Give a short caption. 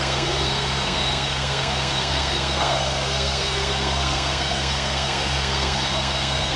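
Comandulli Athena CNC edge polishing machine for natural stone running, its head working the stone edge with cooling water: a steady mechanical noise with a low hum and a constant high whine.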